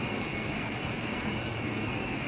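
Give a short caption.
Steady car-assembly-plant machinery noise: an even rushing sound with a constant low hum and a high steady whine.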